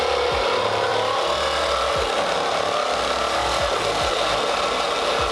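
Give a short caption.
Corded reciprocating saw running steadily as it cuts at a metal mount, with a blade that the operator says is making no headway.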